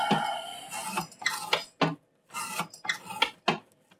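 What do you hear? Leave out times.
A CPM 15V knife blade sawing through rope on a lever-arm cutting test rig: one long scraping stroke.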